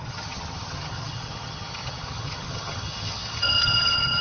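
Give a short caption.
Motorised wood-and-thread kinetic sculpture running: a steady low motor hum with scattered light wooden knocks.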